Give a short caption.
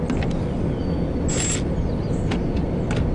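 A few sharp clicks and taps and a brief scrape as a Torx 25 screw is worked in by hand behind a car's plastic front wheel-arch liner.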